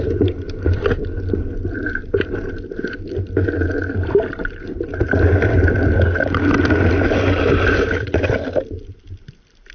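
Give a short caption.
Muffled underwater sound picked up by a camera in a waterproof housing.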